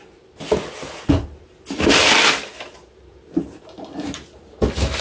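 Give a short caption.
Cardboard shoebox and its paper lining rustling and scraping as a pair of leather boots is lifted out and set down, in a series of short bursts.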